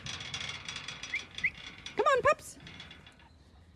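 Old iron gate swinging on its hinges: a rapid, ratcheting metal creak lasting about three and a half seconds, then stopping.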